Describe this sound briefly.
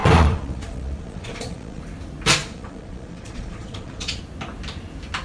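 A few separate knocks and clicks.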